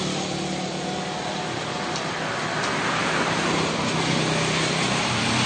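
Road traffic: motor vehicles passing by with a steady engine and tyre hum, swelling again as one comes closer in the second half.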